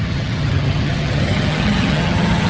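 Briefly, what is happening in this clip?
A car approaching along the street, its engine and tyre noise growing steadily louder as it draws near.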